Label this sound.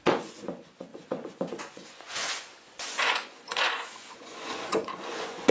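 workshop tools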